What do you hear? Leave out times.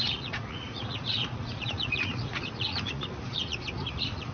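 A group of chickens clucking and peeping while they feed, many short high calls in quick succession, over a steady low hum.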